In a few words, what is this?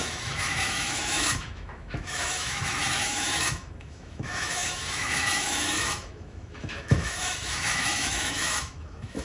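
sanding block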